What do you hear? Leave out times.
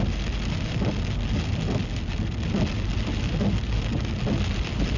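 Rain falling on a car's windshield and roof, heard from inside the moving car as a dense steady patter. Under it runs a low rumble of the tyres on the wet road.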